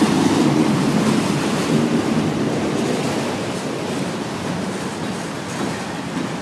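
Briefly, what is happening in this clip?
CSX freight train of autorack cars rolling past close by: a steady rumble of steel wheels on the rails.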